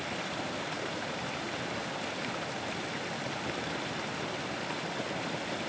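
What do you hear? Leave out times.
Small woodland waterfall: stream water pouring over a low drop of logs and sticks and splashing into a pool, a steady rushing sound.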